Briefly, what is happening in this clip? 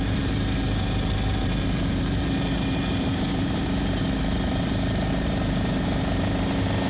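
Helicopter cabin noise in flight: the rotors and engine make a steady drone, with several steady whining tones over it.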